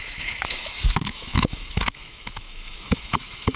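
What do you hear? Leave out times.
Sea water washing in over rocks and splashing close around the camera.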